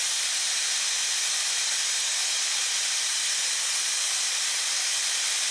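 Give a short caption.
Black 5 steam locomotive standing with steam escaping: a loud, steady hiss with no exhaust beats.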